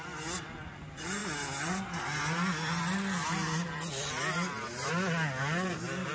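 Two-stroke 125 cc single-cylinder engine of a 1989 Suzuki RM125 motocross bike under race throttle, its pitch climbing and dropping over and over as the throttle opens and closes.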